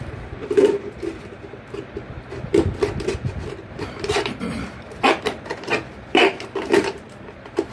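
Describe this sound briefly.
A knife cutting a thin 1-litre plastic soft-drink bottle, with irregular clicks and crackles from the plastic as it is cut and handled.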